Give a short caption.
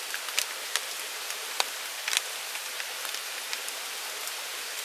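Steady rain falling in dense forest.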